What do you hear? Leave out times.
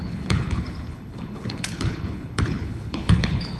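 Basketball dribbled and bounced on a hardwood gym floor, a run of sharp thuds, with several short high sneaker squeaks as players cut and stop.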